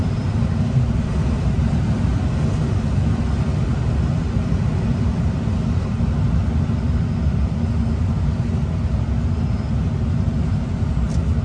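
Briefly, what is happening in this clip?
Steady rush of airflow around the cockpit of a Schweizer SGS 2-33A glider gliding in on approach with no engine, a heavy low rumble of wind buffeting throughout, with a few faint ticks.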